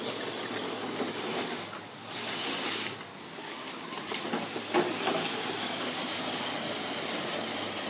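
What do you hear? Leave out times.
Axial SCX10 electric RC crawler running, its motor and gears whining and rising and falling in pitch with the throttle, with dry leaves rustling throughout. A few sharp clicks.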